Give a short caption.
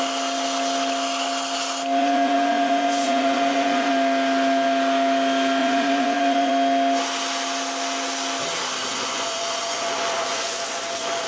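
Vacuum cleaner motor running steadily with a whine, sucking at the cylinder's water jacket while compressed air from a blow gun hisses through it to clear out debris.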